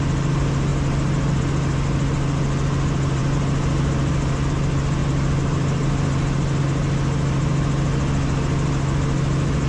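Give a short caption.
Helicopter in flight heard from inside the cabin: a loud, steady drone of engine and rotor with a strong low hum, unchanging throughout.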